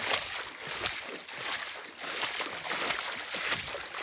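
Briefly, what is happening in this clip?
Footsteps wading through shallow muddy floodwater on a dirt road, a splash and slosh with each step in a steady walking rhythm.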